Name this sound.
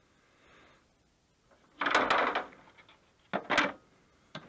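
stamp applier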